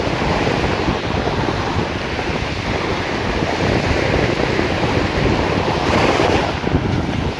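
Sea waves washing onto the beach, with wind buffeting the phone's microphone; one wave breaks more loudly between five and a half and six and a half seconds in.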